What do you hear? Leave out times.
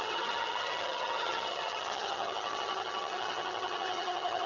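Small metal lathe with a twist drill boring into an aluminium bar. After a click.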